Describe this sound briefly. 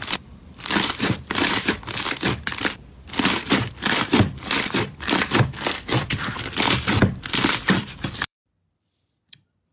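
Hands squishing and kneading slime.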